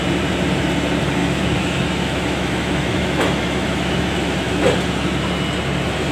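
Steady low engine drone of a mobile boat hoist running while it lowers a fishing boat in its slings, with a couple of short knocks about halfway through.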